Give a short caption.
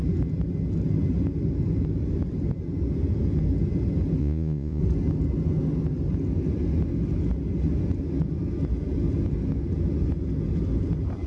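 Jet airliner's engines at takeoff thrust with the undercarriage rumbling on the runway, heard from inside the cabin over the wing during the takeoff roll. A steady loud rumble.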